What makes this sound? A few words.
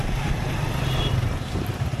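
motorcycle engine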